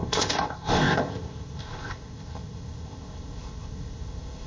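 A few sharp clicks and a clunk in the first second or so as test probes and the metal power-supply case are handled on the bench, then only a faint steady low hum.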